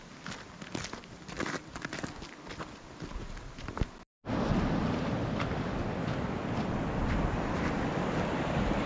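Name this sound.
stream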